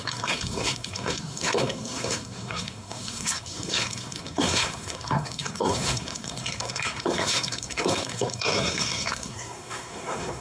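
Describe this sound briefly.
Wooden spoon stirring a thick onion sauce in a stainless steel pot, with irregular scrapes and light knocks against the pot, as the sauce is cooked down until its water is gone.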